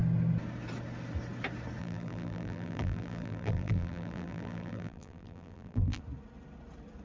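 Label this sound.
machine hum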